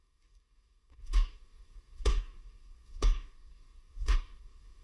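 Four sharp knocks, evenly spaced about a second apart, each with a heavy low thump and a brief ring.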